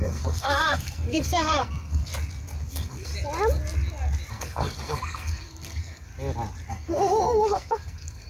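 Canada geese close by giving short nasal calls, several times, with one longer wavering call about six and a half seconds in.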